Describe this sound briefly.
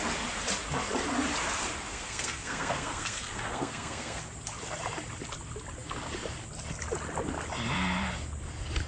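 Kayak paddle strokes: the blade splashing into the water and water trickling and dripping off it, with faint voices now and then.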